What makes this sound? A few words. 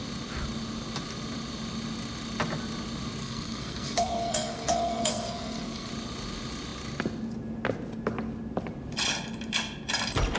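doorbell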